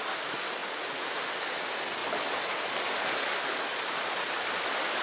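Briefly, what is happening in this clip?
Fast whitewater current rushing over rocks: a steady, unbroken rush of torrent water.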